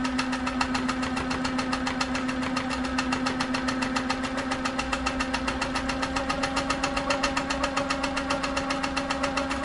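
Handi Quilter Capri sit-down quilting machine running steadily while free-motion quilting: a steady motor hum under an even, rapid patter of needle strokes, about ten a second.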